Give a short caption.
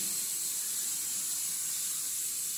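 Steady, loud hiss of running blow molding machinery and its bottle conveyor line, concentrated high in pitch and unchanging throughout.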